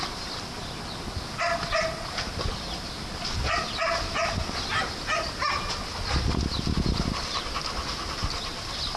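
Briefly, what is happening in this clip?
Dogs barking and yipping in short bursts during play.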